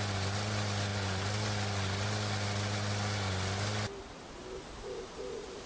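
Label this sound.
engine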